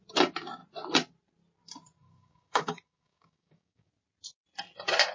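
Pressure cooker lid being put on and closed: about seven short metal clicks and clatters, spread out, the last ones near the end.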